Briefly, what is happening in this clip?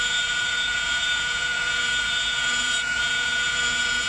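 Spindle of an HTG6090 4-axis CNC router running at a constant speed, a steady high-pitched whine, while its carving bit machines a wooden blank turning on the rotary axis.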